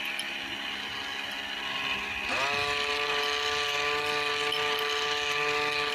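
A steady buzzing drone with many overtones that slides quickly up to a higher pitch about two seconds in and holds there, slightly louder.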